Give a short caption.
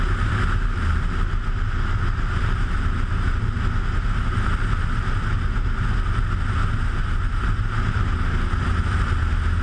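Bushcaddy ultralight floatplane in level flight: its engine drones steadily, mixed with wind rushing over a camera mounted outside on the wing strut.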